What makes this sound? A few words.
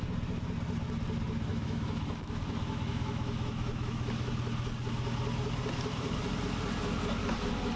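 car engine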